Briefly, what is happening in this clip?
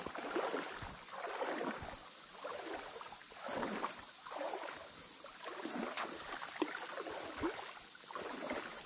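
A loud, steady high chorus of cicadas, with water swishing and sloshing irregularly as someone wades through a shallow river.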